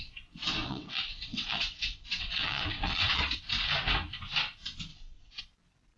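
A dog chewing and licking at a steel chain: wet mouthing and gnawing noises in irregular bursts, stopping about five and a half seconds in.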